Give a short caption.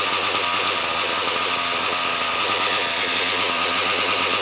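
O.S. .61 SX two-stroke glow engine of a Baron α .60 RC helicopter running on its first start in fifteen years. It runs steadily at low speed.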